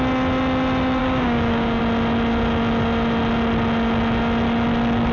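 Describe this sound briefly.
The Mini Swift flying wing's motor and propeller, heard from its onboard camera, give a loud, steady whine in flight.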